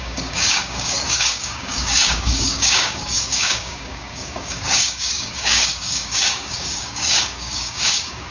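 Hand scraper scraping dried glue and carpet backing off a subfloor in quick repeated strokes, about two a second, with a couple of short pauses.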